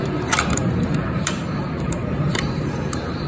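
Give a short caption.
Irregular sharp plastic clicks and taps from a Dell KM117 wireless mouse being handled while its battery is fitted, a few of them louder, over a steady low rumble.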